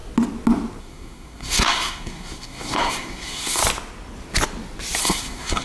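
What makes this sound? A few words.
book pages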